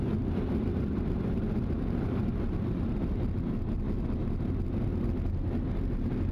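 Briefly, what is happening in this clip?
Onboard blower dryers of a Ryko SoftGloss XS 2.0 in-bay rollover car wash blowing air over the car, a steady rush heard from inside the car's cabin.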